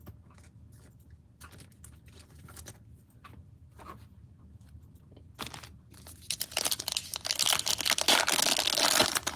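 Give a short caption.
Plastic wrapper of a Donruss Optic football card pack being torn open and crinkled. A few faint clicks come first.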